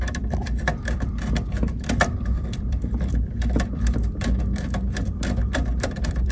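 Screwdriver clicking and scraping against the terminal screw while a green wire is fastened into the controller's green screw-terminal port: a quick, irregular run of small clicks over a steady low hum.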